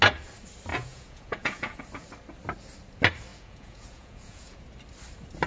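Wheels of an MI79 electric multiple unit knocking over rail joints and points: irregular sharp knocks and clicks, the loudest about a third of half a second in and again about three seconds later, with a quick run of clicks around one and a half seconds in.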